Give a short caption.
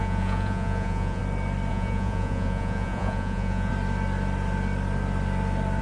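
Kubota BX25D sub-compact tractor's three-cylinder diesel engine running steadily under load while pushing snow with a loader-mounted plow, with a steady whine above the engine note.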